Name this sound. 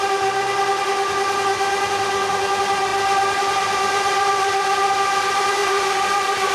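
motorcycle engine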